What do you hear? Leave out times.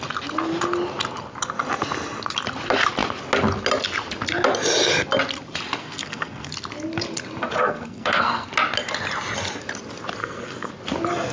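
Eating sounds at a table: metal spoons clicking and scraping against ceramic bowls and plates, many short clicks, with soup slurped from a spoon now and then.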